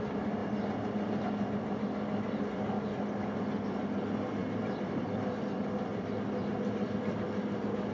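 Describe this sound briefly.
Vintage South Australian Railways Brill Model 75 railcar creeping past at walking pace, its engine running with a steady hum.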